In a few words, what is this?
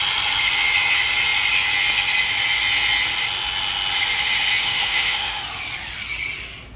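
angle grinder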